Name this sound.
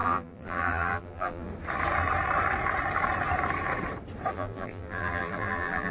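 robot motor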